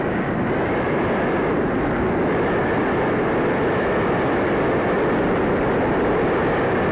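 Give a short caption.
Model airplane in flight, heard from its wing-mounted camera: a loud steady rush of wind over the microphone mixed with motor and propeller noise, and a faint high whine that comes and goes.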